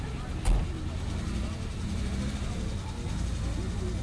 Chisinau, Moldova - Morning bustle at the regional bus station